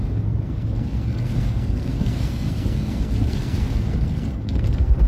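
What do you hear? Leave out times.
Steady car-cabin noise while driving slowly through hurricane rain: low engine and road rumble, with rain on the windshield and the wipers sweeping across it.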